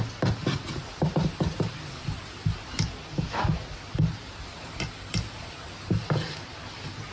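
Wooden spatula knocking and scraping against the side of a pot while cooked rice is turned and mixed. The knocks come irregularly, the loudest about four seconds in, and they stop near the end.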